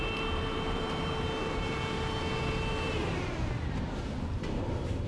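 A steady motor whine over a low rumble; about two and a half seconds in, the whine falls in pitch and dies away as the motor spins down.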